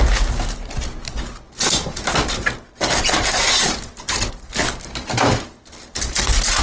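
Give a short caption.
Packaging of a trading-card box being torn open and handled: cardboard tearing and plastic wrap and foil crinkling in irregular bursts, with short pauses between them.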